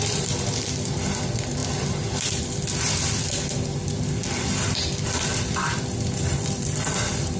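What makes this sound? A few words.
frying egg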